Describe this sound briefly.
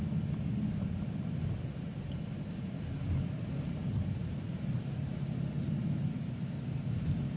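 Steady low rumble of road and engine noise inside a moving vehicle at highway speed.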